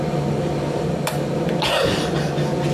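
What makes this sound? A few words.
cough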